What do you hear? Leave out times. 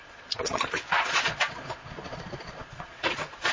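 Scattered clicks and clattering knocks of small metal parts and tools being handled, in a few short clusters with quiet between them.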